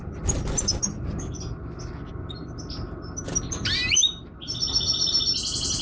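European goldfinches calling in an aviary cage: rapid, high trilled chirps, with a quick rising call about three and a half seconds in and two trills overlapping near the end. A few light clicks about half a second in.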